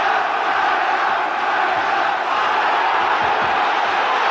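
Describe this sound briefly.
Large boxing arena crowd cheering and shouting continuously, a dense wall of voices, as a fighter presses an attack.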